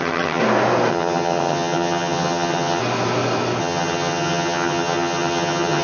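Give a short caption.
Giddings & Lewis mill's feed drive whining over a steady machine hum, its pitch rising and falling several times as the axis speeds up and slows down.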